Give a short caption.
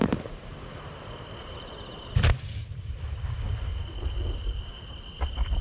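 Large 10-gou (about 30 cm) aerial firework shells going off one after another.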